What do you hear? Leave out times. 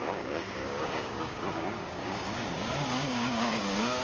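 Sidecar motocross outfits' engines revving up and down as they race over the dirt track.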